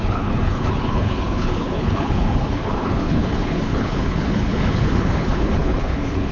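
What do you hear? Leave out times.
Steady low rumble of wind and riding vibration on a bicycle-mounted action camera rolling along tiled pavement.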